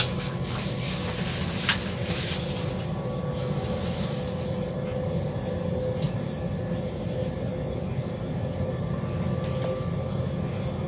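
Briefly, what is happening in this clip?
Cabin noise inside a Deutsche Bahn ICE 4 running at speed: a steady low rumble from the running gear.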